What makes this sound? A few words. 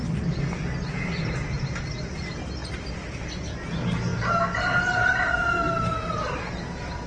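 animal call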